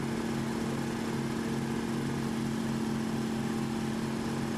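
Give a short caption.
An engine running steadily at a constant speed, a low even drone with no change in pitch.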